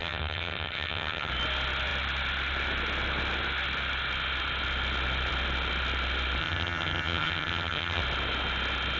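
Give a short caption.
Electric motor and rotor of a Multiplex Funcopter RC helicopter, heard from its onboard camera.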